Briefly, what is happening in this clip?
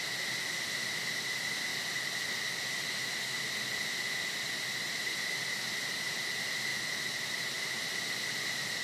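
F-15SG fighter jet's engines running at ground idle: a steady high-pitched whine over a rushing hiss, unchanging throughout.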